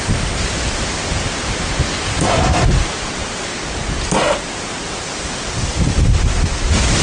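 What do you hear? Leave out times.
Pond underlay fabric rustling and scuffing in irregular short bursts as it is handled and pressed into the hole.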